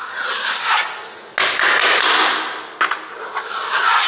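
Steel plastering trowel scraping across fresh lime-based decorative plaster on a wall in about three long, light smoothing strokes, with a few sharp taps as the blade meets the surface.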